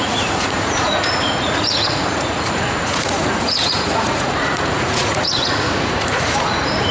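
Short high-pitched animal chirps, about four of them spaced a second and a half to two seconds apart, over quiet outdoor background noise.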